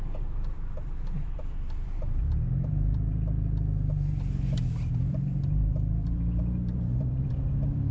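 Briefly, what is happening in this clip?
BMW E46 320i's straight-six running through a loud exhaust while driving, the engine note climbing and falling as it pulls through the revs and shifts.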